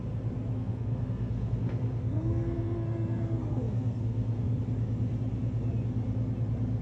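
Steady low machine hum of a supermarket, heard beside a refrigerated deli display case. About two and a half seconds in, a short held tone sounds for a second and a half and drops away.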